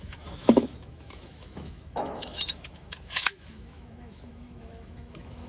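A hammer tacker being handled, giving a few scattered sharp clicks and knocks, with a brief scuffing noise near the middle.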